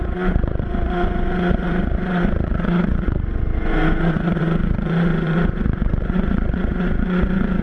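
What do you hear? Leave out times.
Yamaha FJ-09's 847 cc inline-three engine at full track pace, its revs rising and falling several times as the rider accelerates out of corners and shifts or brakes into them, with heavy wind noise on the microphone.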